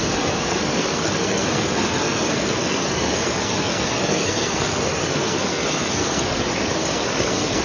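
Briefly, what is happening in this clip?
Heavy rainstorm.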